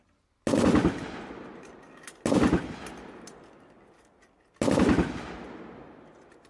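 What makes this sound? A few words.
machine gun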